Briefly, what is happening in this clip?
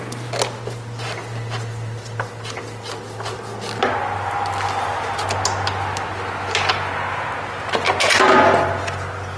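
Cordless impact driver rattling in short bursts as it backs out screws on a lawn tractor engine's plastic cover.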